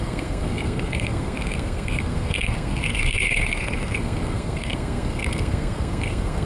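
Grass carp crunching corn kernels and cat-food pellets, heard underwater: scattered sharp crackling clicks, with a dense, loud run of them about three seconds in.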